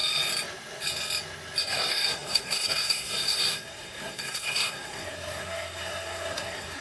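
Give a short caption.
Home-made bench grinder, driven by a salvaged washing-machine motor, with a piece of steel pressed to the spinning stone wheel in several short passes, each a high grinding screech.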